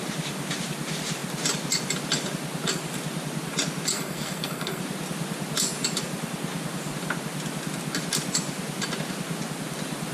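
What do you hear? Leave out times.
Scattered light metallic clicks and taps of a spanner on the trim-line nut and bolts of a MerCruiser stern drive as the fittings are undone.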